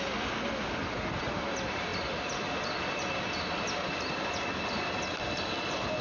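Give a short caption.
An ICE 4 electric high-speed train rolling slowly past on the station tracks: a steady rumble and hiss.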